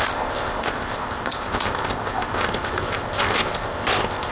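Clear plastic bag crinkling and rustling in a hand as a used transmission clutch disc is handled in it, with a few sharp clicks.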